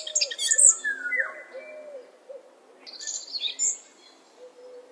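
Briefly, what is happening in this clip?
Morning birdsong: several songbirds chirping and trilling in short phrases.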